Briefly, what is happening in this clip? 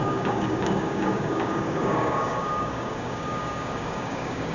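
Bridgeport EZ-Trak CNC mill's axis drive jogging the table, heard as a faint steady whine with a few light ticks over a low hum; the spindle is not running.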